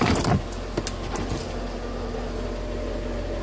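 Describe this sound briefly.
Handling noise from a phone camera being moved and set in place.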